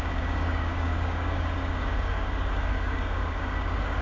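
Motorcycle engine running steadily as the bike rolls slowly in traffic, a deep even drone.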